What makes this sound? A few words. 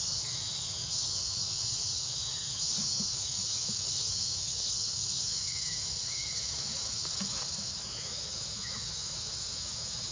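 insects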